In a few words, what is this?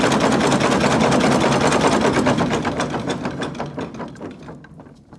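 machine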